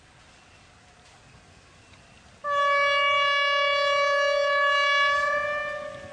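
Horn of a narrow-gauge electric locomotive: one long, steady blast on a single pitch that starts suddenly about two and a half seconds in and fades away over the last second and a half, over a faint low rumble.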